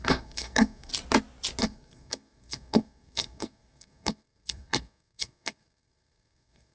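Rigid plastic top-loaders holding trading cards clicking against one another as they are flipped through one by one: a string of short, sharp clicks about two a second that stops about five and a half seconds in.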